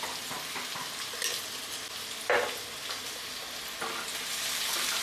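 Sliced onions sizzling steadily in hot mustard oil in a nonstick wok, with a slotted spatula stirring them from about four seconds in. There is a sharp click near the start and a louder short knock a little later.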